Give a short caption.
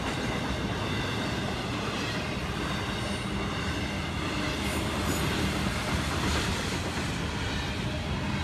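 Florida East Coast Railway intermodal freight cars, double-stack container wells and trailer flatcars, rolling past at steady speed: a continuous, even rumble of steel wheels on the rails.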